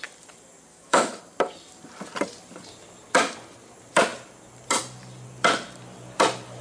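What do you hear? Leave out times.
A golok, a heavy Indonesian bone-chopping machete, chopping repeatedly into a wooden branch.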